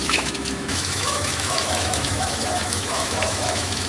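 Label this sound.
frying fish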